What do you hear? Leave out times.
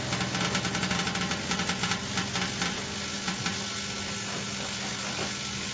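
Microwave oven running with its casing off.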